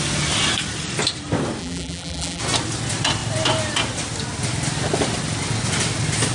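Battered strips deep-frying in a large wok of hot oil, the oil sizzling steadily. A loud clatter comes about a second in, and a few sharp clicks follow around the middle.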